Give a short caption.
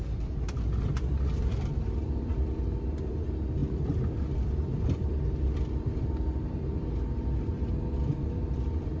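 Car running on a rough, narrow road, heard from inside the cabin.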